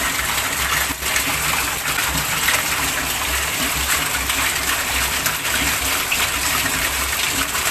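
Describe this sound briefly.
Heavy rain falling onto the surface of a shallow tiled fish pond, a steady dense hiss of drops splashing on water.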